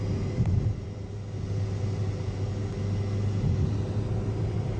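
Car interior noise while driving: a steady low drone of engine and tyres on the road, heard from inside the cabin.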